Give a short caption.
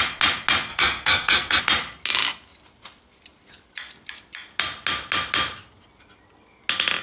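Small ball-peen hammer peening over the pivot rivet of a pair of hand-forged steel scissors on an anvil.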